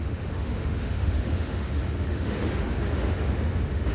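CSX manifest freight train's cars rolling along the rails in the distance: a steady low rumble.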